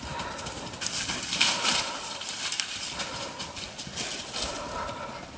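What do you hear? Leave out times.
Kuvasz dogs playing: paws thudding and scuffling over the ground as they chase and wrestle.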